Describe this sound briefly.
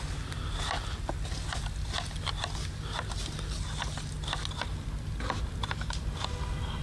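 Knife chopping on a cutting board.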